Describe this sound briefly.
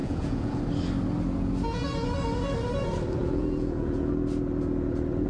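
Motorcycle engine running steadily.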